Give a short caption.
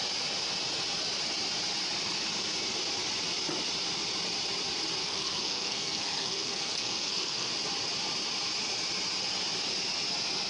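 Band sawmill ripping a log lengthwise: a loud, steady high-pitched cutting hiss over the running saw motor.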